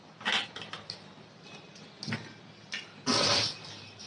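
Eating sounds at a table: a few short soft rustles and scrapes of food and hands, with one louder half-second burst of noise a little over three seconds in.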